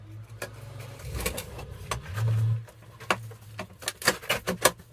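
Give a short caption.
Hands pressing and smoothing wet mud around a galvanized steel flue pipe set in an earthen wall: scattered scraping, crunching and small clicks of earth and grit.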